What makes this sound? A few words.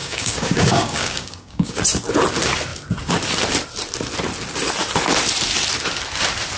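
shrink wrap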